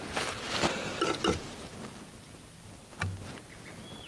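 Palette knife scraping and tapping on a paint palette while mixing paint: a quick run of short scrapes and clicks in the first second and a half, then single clicks about three seconds in and at the end.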